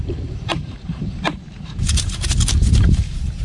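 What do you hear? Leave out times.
Knife working on a mangrove snapper on a wooden board.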